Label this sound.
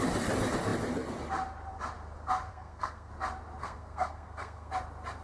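steam locomotive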